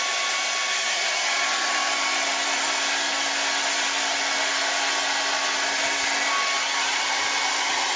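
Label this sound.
hair dryer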